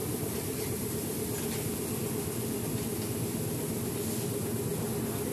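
Seed-processing machinery running with a steady, dense mechanical drone, plus a few faint knocks.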